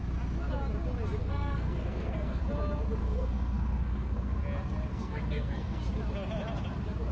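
A boat's engine running with a steady low rumble, with people's voices talking over it.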